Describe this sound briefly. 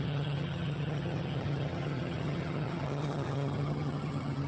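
Diesel engine of a mid-century GE locomotive running under load as it hauls a passenger train, with a steady low engine note over the rumble of the coaches rolling past on the rails.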